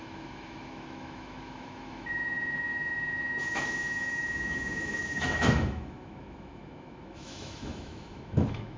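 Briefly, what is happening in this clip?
Stockholm Metro C14 train's door-closing sequence while standing at a platform.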